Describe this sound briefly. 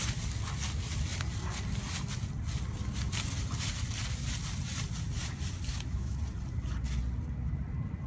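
Dry fallen leaves rustling and crackling as a dog pushes its nose through them, searching, over a steady low rumble.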